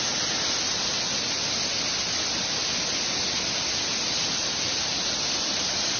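Steady, even rush of water from heavy rain and muddy runoff, with no breaks or single events.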